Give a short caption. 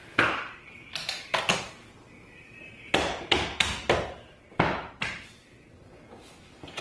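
Plastic interior trim pieces of a C8 Corvette's center console being pressed and knocked into their retaining clips: a string of sharp clicks and taps.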